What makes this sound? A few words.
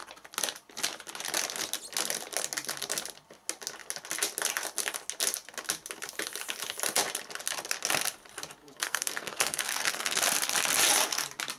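antistatic bag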